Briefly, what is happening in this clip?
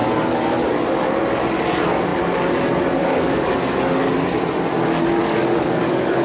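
Super late model stock cars running on an oval track: the V8 engines of the field make a continuous, steady engine drone that wavers slightly in pitch.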